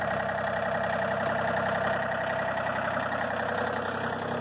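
John Deere 4105's 41 hp Yanmar diesel engine running steadily at part throttle.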